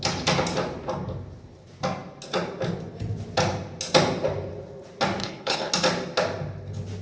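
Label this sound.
knocking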